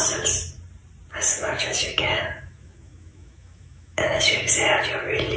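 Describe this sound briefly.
A woman whispering slowly in short phrases, with pauses between them.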